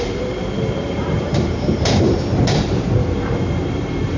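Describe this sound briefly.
Cabin sound of a Kawasaki/CRRC Sifang C151B metro train running into a station: a steady low rumble of wheels on rail and a faint electric motor whine that drifts in pitch. Four sharp clacks come through.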